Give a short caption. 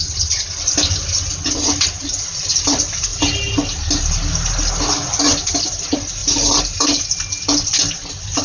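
Chopped onion and curry leaves sizzling in hot oil in a metal kadai, with a steel spoon clicking and scraping against the pan as it is stirred.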